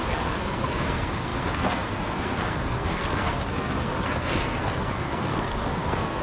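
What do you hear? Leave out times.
Ocean surf in the shallows: waves breaking and water washing and swirling, a steady rushing noise with some wind buffeting the microphone.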